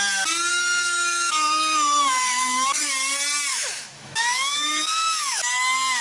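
Cutoff wheel cutting through the sheet-metal fender: a high whine whose pitch shifts as the wheel bites and jumps abruptly several times. About halfway through, it winds down, goes briefly quieter, and spins back up.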